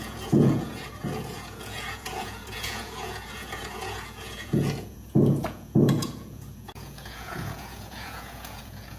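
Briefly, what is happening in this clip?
A spoon stirring thin tamarind chutney in a metal pan, clinking against the pan's side with several knocks.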